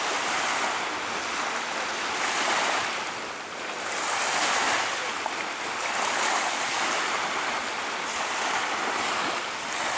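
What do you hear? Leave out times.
Small waves breaking and washing onto a shallow shore in a steady wind.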